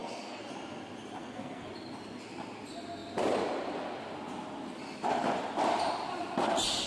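Padel ball being bounced and struck by paddles: a single sharp knock about three seconds in, then a run of knocks about half a second apart near the end as a serve and rally begin, each with a short echo.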